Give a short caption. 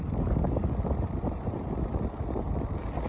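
Ford F-150 pickup driving on a gravel road, with loud wind buffeting and tyre noise.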